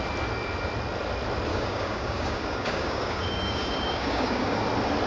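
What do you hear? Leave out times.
CSX freight train rolling past with a steady low rumble.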